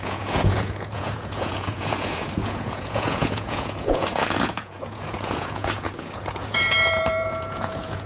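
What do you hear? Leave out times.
Thin plastic courier mailer bag crinkling and tearing as it is pulled open by hand, in irregular bursts of rustling and ripping.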